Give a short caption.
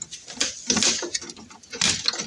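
Hand screwdriver driving a screw to fix a plastic enclosure to a wooden panel.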